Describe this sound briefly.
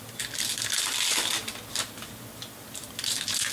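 Sealed trading-card pack wrappers being torn open and crinkled by hand, one pack after another.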